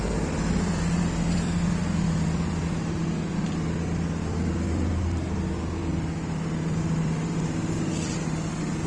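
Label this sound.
road traffic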